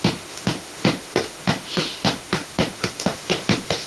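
A hand repeatedly patting a cat's back with steady thumps, about four a second, drumming on the cat's body.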